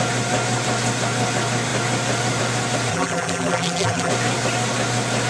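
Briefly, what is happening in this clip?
Whirlpool top-loading washing machine running steadily: an even motor hum under a wash of noise, with no change in pace.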